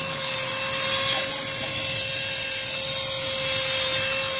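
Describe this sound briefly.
Pneumatic hand tool running steadily in the combustion chamber of a Toyota cylinder head, a constant whine with hissing air.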